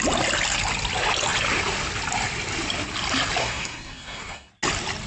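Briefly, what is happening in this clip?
Swimming-pool water splashing and sloshing as a toddler is swum through it, held by an adult.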